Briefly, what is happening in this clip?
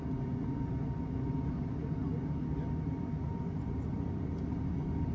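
Pilatus PC-12's single PT6A turboprop engine and propeller heard from inside the cabin while taxiing.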